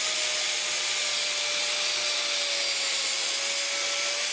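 Angle grinder with an abrasive disc grinding down the edge of a small steel backing plate: a steady grinding hiss over the motor's whine, which sags slightly in pitch about three seconds in.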